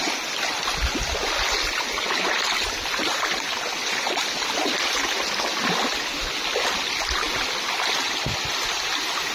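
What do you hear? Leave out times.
Shallow river water rushing steadily over stones.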